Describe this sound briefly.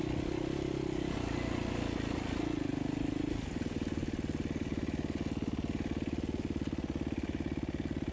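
Dirt bike engine running under way as the bike rides a dirt trail, with a fast, even pulse.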